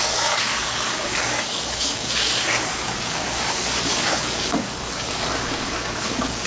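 Water jetting from a pistol-grip hose spray nozzle onto a gutted cobia and the cleaning table, rinsing blood out of the belly cavity: a steady hiss of spray.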